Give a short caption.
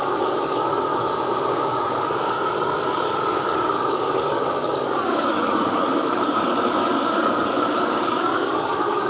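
Long-wand blowtorch burning with a steady, loud roar as its flame plays over the sanded wood of a chainsaw-carved pumpkin, scorching it to seal the wood and burn off the fuzz.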